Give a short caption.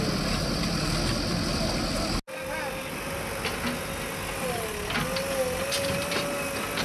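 JCB backhoe loader's diesel engine running as the backhoe arm digs into earth, the sound broken by two abrupt cuts.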